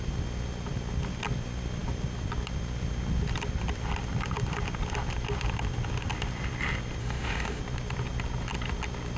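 Steady low outdoor rumble with scattered light clicks and taps, a few a second through the middle few seconds.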